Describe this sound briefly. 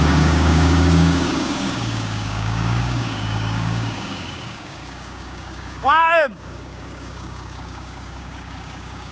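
Isuzu 6WF1 inline-six diesel running on a test stand.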